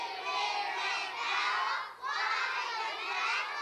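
Many children's voices shouting together as a group, in two long stretches with a short break about one and a half seconds in.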